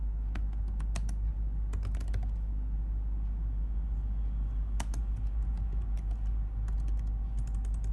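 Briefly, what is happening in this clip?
Typing on a computer keyboard: irregular runs of key clicks.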